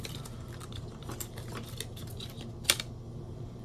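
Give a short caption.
Scattered small plastic clicks and taps as a screwdriver pries an old car speaker out of its brittle plastic bezel.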